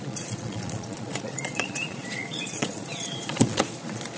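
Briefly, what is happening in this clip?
Keys rattling and the lock and latch of a coach's luggage-bay flap clicking and knocking as it is unlocked and worked open.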